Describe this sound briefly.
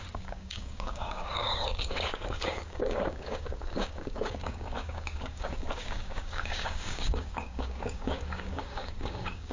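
Close-miked mouth sounds of a person eating boiled beef tendon and seaweed soup.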